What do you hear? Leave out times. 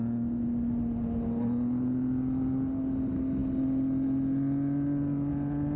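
Yamaha MT-09 inline-three engine through an Akrapovic exhaust under way.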